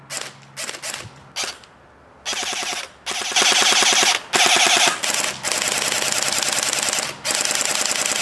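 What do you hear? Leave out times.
Barra 400E electric full-auto .177 steel BB rifle firing.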